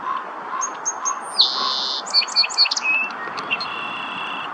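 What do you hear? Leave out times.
Small songbirds chirping and singing.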